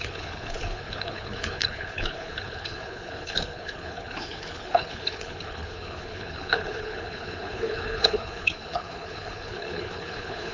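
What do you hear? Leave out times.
Bicycle on the move: drivetrain and freewheel ticking.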